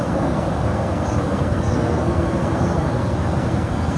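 Steady low rumbling outdoor background noise, with faint short high chirps scattered through it.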